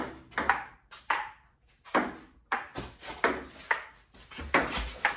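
Table tennis rally: the ping pong ball clicking off the paddles and the table, about two sharp hits a second with uneven spacing.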